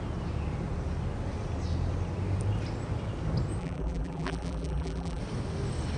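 Outdoor ambience: a low, uneven rumble with faint high chirps of small birds scattered through it, and one sharp click about four and a half seconds in.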